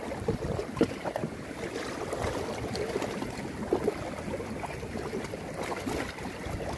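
Steady wind noise on the microphone over sea water lapping against a concrete breakwater.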